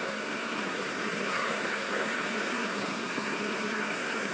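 Two farm tractors' diesel engines running steadily under load, straining to free a trolley stuck in mud, under a steady hiss.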